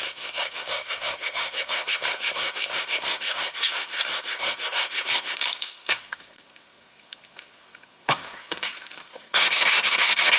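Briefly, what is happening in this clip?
Hand saw cutting through a dead, dry branch in quick, even back-and-forth strokes.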